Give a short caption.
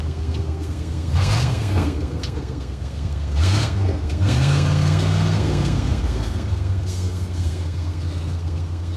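1962 Ford C750 cabover's 332 Y-block V8 running as the truck drives. The engine revs up and drops back several times.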